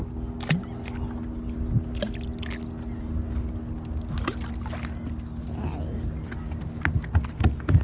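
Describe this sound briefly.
Water sloshing against a wooden dock.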